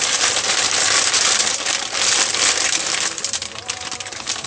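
Clear plastic parts bags crinkling as hands handle them: a steady run of dense crackles, easing a little near the end.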